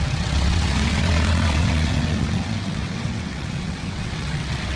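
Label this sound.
motor vehicle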